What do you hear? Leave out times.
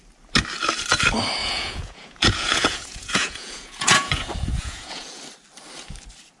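Steel spade digging into dry, stony soil.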